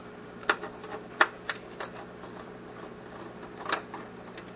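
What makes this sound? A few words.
hand tools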